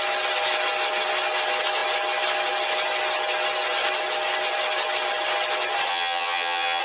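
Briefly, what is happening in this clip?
Archdale vertical milling machine running a milling cutter through a light, slow cut across a cast-iron vise body.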